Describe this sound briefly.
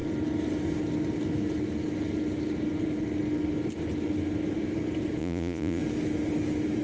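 Hydrofoil engines running.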